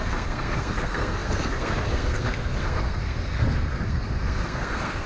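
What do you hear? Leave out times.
Wind buffeting a helmet-mounted action-camera microphone as a Rocky Mountain full-suspension mountain bike rolls fast down a dry dirt singletrack, with steady tyre noise and chassis rattle over the rough ground.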